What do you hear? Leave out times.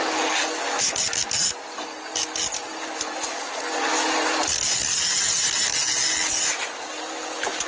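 A boat's engine running with a steady hum under wind and water noise.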